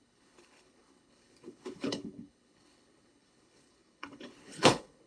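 A dresser drawer being handled: a soft scuffing sound about a second in, then the drawer shuts with a single sharp knock about four seconds in.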